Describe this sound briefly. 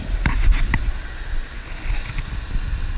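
Wind buffeting the microphone in a steady low rumble.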